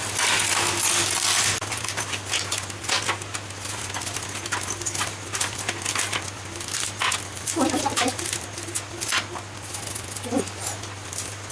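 Hands tearing apart a grilled Muscovy duck on a serving tray: a rustling, crackling stretch near the start, then scattered sharp clicks and crackles of meat, bone and dish being handled. A low steady hum runs underneath.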